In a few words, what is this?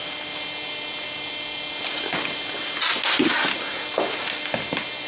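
electrical hum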